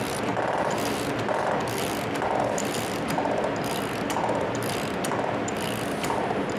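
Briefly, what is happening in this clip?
Hand ratchet clicking as it is swung back and forth to turn the forcing screw of a bearing puller, drawing a bearing off a manual transmission mainshaft.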